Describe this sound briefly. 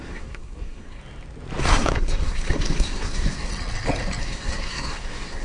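Water splashing and sloshing as a small fish is hooked and reeled in to a kayak on a spinning rod.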